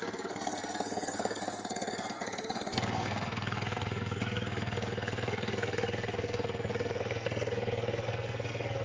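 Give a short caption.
Small engine of a go-kart-sized Plymouth Superbird replica running steadily.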